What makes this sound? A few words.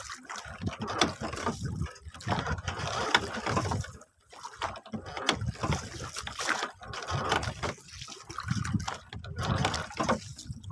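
water lapping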